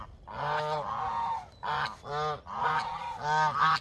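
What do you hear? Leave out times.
A flock of domestic geese honking.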